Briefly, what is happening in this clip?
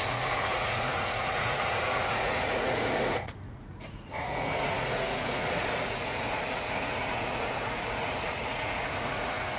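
Pressure washer running, its pump pulsing steadily while the water jet hisses from the spray gun as it washes the coil and fan of an air conditioner condensing unit with plain water.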